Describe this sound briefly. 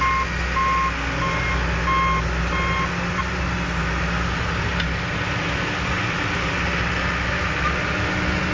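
John Deere crawler dozer's diesel engine running steadily while the machine moves earth.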